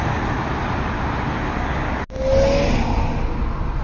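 Steady traffic and engine noise from cars running along the road. About two seconds in it drops out for an instant and comes back louder, with a short steady tone.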